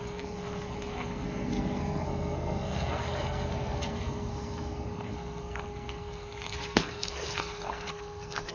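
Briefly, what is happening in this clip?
Shallow muddy pond water splashing and sloshing as a woven bamboo basket fish trap is plunged into it and waded around, over a steady hum.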